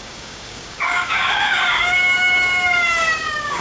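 A rooster crowing once: a rough start, then a long held call that sags slightly in pitch before breaking off.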